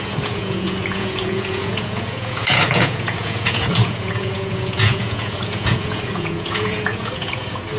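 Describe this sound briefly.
Irregular metallic clinks and knocks as an old wall clock's movement is handled and adjusted in its metal frame.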